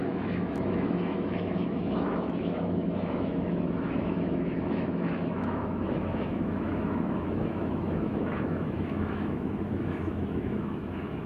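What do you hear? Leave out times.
Two Douglas C-47 Skytrain (Dakota) transports flying past in formation.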